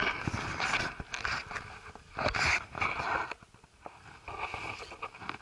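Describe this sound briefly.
Boots and hands scraping and knocking on limestone rock during a close, unroped scramble down a rock face, with clothing rustle and the climber's heavy breathing right at the microphone.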